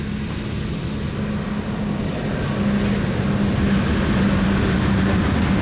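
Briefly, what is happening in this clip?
A road vehicle approaching along the road.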